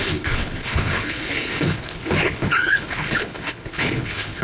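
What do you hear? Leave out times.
Two-week-old puppies giving faint small whimpers and squeaks.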